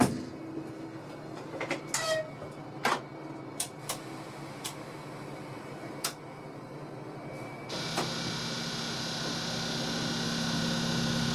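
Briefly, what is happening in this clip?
Inside the cab of a class 362 electric locomotive at standstill: a steady electrical hum with scattered sharp clicks and knocks.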